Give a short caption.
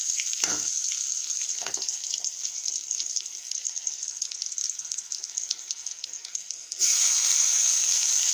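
Hot oil sizzling in an aluminium wok, first around curry leaves and chillies and dying down.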